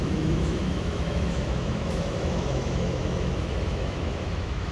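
Low, steady rumble of a train, easing off slightly over a few seconds.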